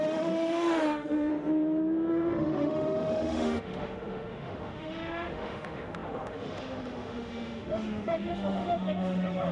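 Racing sportbike engine at high revs, its pitch climbing through the gears with a shift about half a second in. After an abrupt cut a little before the middle, a quieter engine note follows, slowly falling in pitch.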